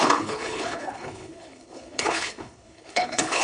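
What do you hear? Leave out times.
Chicken pieces in ginger-garlic paste being stir-fried on high flame in a pressure cooker pot, a utensil scraping the pot in several separate strokes over a sizzle. This is the bhuna (kasha) stage, frying off the water the chicken has released.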